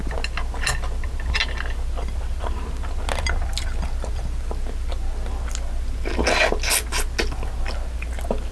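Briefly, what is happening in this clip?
Close-miked eating sounds of green mussels, fried tilapia and rice eaten by hand.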